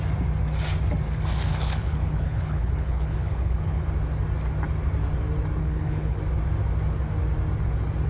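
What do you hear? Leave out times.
Plastic beehive frames being handled and pushed together in a wooden hive box.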